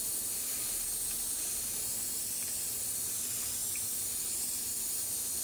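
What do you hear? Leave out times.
Gravity-feed airbrush spraying paint: a steady high hiss of compressed air.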